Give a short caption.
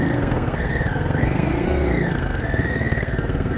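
Triumph Tiger 800's inline three-cylinder engine running at low speed in slow traffic. Over it runs a high whistling tone that wavers up and down.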